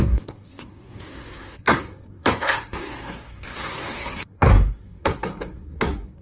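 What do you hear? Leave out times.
Handling noises from unpacking a Traxxas X-Maxx RC monster truck: a series of sharp thunks and knocks as the box and parts are moved and set down.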